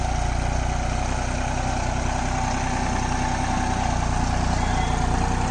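Deutz-Fahr Agromaxx 4055E 55 hp tractor's diesel engine running at a steady speed.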